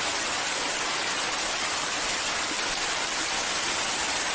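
Steady rain falling, an even hiss without pauses.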